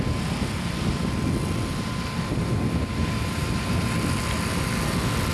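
Small single-cylinder engines of riding lawn tractors running under load as they race, a steady low engine drone with a thin high whine running through it. Near the end a second whine comes in rising and then holds.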